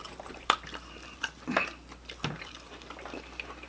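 Eating sounds at a table: people chewing fried chicken wings, with scattered sharp wet mouth clicks and smacks.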